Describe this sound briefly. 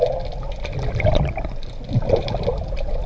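Seawater sloshing and bubbling around an action camera carried by a swimmer, with irregular splashy surges from the strokes and a low rumble of moving water.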